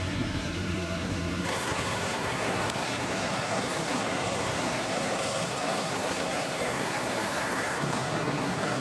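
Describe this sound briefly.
Valtra T214 tractor's six-cylinder diesel engine running steadily under load while it pulls a plough through the field.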